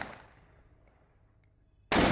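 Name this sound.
rifle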